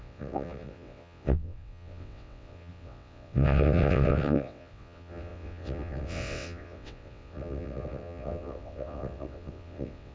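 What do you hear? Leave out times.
A diver breathing through a regulator underwater.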